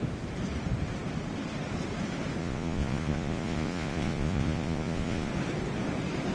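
Wind buffeting the microphone, a steady low rumbling hiss that covers whatever the car makes as it rolls away.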